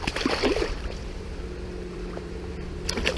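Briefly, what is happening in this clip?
Steady low rush of flowing river water.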